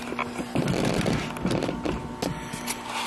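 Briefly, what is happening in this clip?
Steady hum of a Riley Cure Jr. conveyor dryer running.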